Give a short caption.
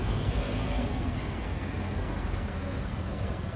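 City street traffic: the rumble and tyre noise of passing cars, slowly fading.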